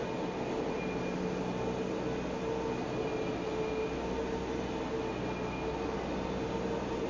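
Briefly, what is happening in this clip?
Tractor-drawn feed mixer wagon running as it unloads feed along the feed bunk.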